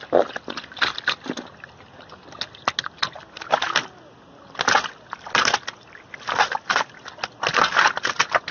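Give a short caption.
Catfish thrashing in shallow muddy water in a mud-walled trap.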